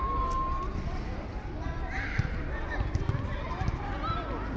Mülheim, Köln, Deutschland - playground, evening ambience
Köln Mülheim, summer evening, playground
(Sony PCM D50, Primo EM172)
Köln, Germany, 15 August 2016, 20:20